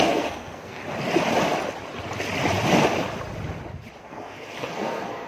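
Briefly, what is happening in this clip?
Small lake waves lapping on the shore.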